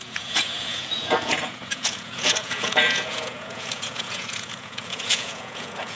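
Truck-mounted borewell drilling rig running, with repeated sharp metallic clanks and knocks from pipes and fittings being handled at the borehole.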